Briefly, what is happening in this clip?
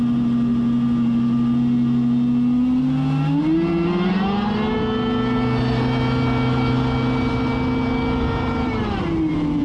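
Mini jet boat's supercharged four-cylinder Kawasaki Ultra 250X engine running steadily.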